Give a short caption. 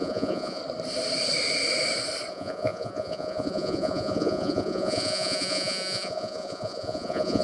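Open-circuit scuba breathing through a demand regulator underwater: a hiss as the valve delivers air on each inhale.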